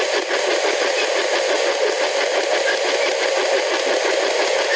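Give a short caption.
P-SB11 spirit box, a dual-channel sweep radio, scanning rapidly through AM and FM stations: a steady, fast-chopping stream of radio static.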